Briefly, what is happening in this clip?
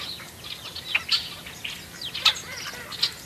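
Small birds chirping at a tube seed feeder, mixed with frequent sharp clicks and taps as they peck and land on the feeder, and wing flutters.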